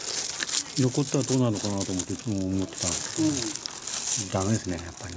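Dry, papery layers of a yellow hornet nest crinkling and crackling as a hand breaks into the comb, under a man talking.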